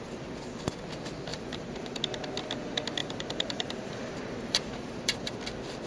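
Ambience of a large stone-walled hall: a steady low murmur, with a quick run of sharp clicks about two seconds in, then a few single clicks.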